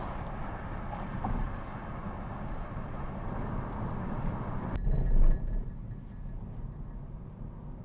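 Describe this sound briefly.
Road and engine noise heard inside a moving car's cabin at motorway speed, a steady low rumble.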